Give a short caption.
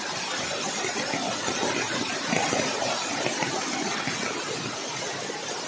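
Floodwater rushing along a street: a steady, even rush of water noise.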